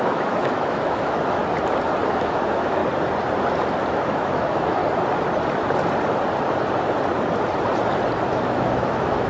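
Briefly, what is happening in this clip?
Steady rushing of a river's flowing water.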